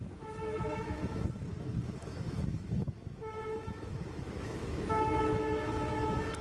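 Train horn sounding three times: a blast of about a second, a short toot, then a long blast near the end. Underneath is the steady rumble and wind noise of a moving passenger coach.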